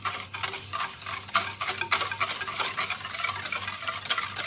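Wire whisk stirring a thin liquid mixture of powdered milk, sugar and yeast in a bowl, the wires clicking and scraping against the bowl in quick, irregular strokes.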